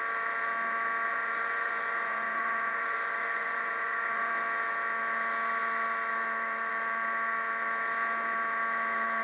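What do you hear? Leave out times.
Radio-controlled boat's motor running at a steady speed, a constant whine that holds one pitch.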